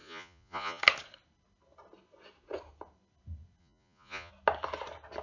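Cardboard AirPods packaging and plastic charging cases being handled: a run of sharp taps, clicks and short scrapes as a box is slid and opened and a case is set down. The loudest clicks come about half a second in, and another cluster comes near the end.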